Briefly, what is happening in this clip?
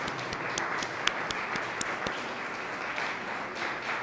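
An audience applauding.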